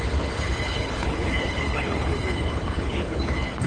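Tennis balls struck by rackets and bouncing on a hard court during a rally: a few sharp pops, the loudest near the end, over a steady low rumble.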